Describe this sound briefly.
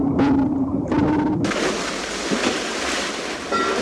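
A steady, muffled low hum of the kind heard underwater.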